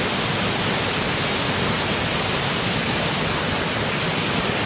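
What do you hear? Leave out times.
Waterfall cascading down a rock face into a pool, a steady, unbroken rush of falling water.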